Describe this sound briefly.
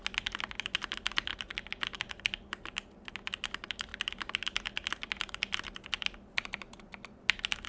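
Fast, continuous typing on a custom gasket-mounted E8.5 mechanical keyboard with lubed Op Black switches, a foamed polycarbonate plate, tape mod and GMK Ursa keycaps: a dense stream of keystroke clacks, broken by a few brief pauses.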